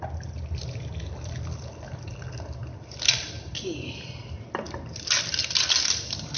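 Hot clam and coconut-cream broth poured from a pan into a bowl: liquid splashing, in a short surge about three seconds in and a longer one from about five seconds on, over a steady low hum.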